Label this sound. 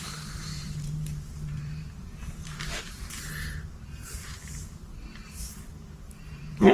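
handling noise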